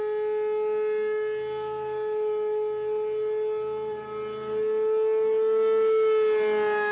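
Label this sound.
siren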